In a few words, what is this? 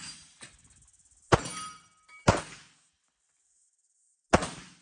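handgun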